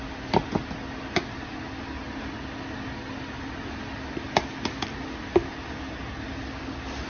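Light clicks and knocks from handling a stick blender with its motor switched off: the metal blending shaft is lifted out of a plastic container and separated from the motor body. A few knocks come in the first second and a half and a cluster about four and a half to five and a half seconds in, over a steady faint low hum.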